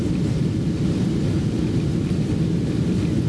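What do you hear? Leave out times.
Steady low drone of a Boeing 777-200's jet engines at climb power, with rushing airflow, heard inside the cabin as the airliner climbs after takeoff.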